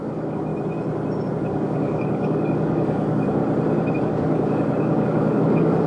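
Tank engine running steadily and growing slowly louder, with a faint thin high whine above it.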